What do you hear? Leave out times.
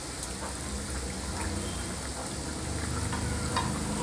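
Unniyappam (rice, jaggery and banana batter balls) deep-frying in hot coconut oil in a multi-cavity appam pan.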